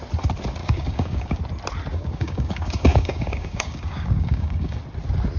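Hooves of several horses cantering past and jumping a low hay-and-brush obstacle close by: an irregular run of low thuds on soft ground, with a few sharper knocks.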